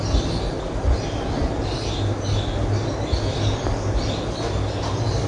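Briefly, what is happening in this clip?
Small birds chirping repeatedly in the background over a steady low hum.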